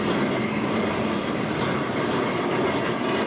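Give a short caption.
A 1930s vintage Lisbon tramcar running steadily along its rails, with a continuous rumble and rattle from the wheels and car body.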